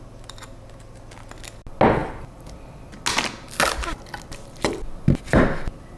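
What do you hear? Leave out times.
A series of separate kitchen handling sounds: a knife sawing through a crisp toasted sandwich on a ceramic plate with cutlery scraping and clinking, and short knocks and rustles of bread and toppings handled on a wooden board.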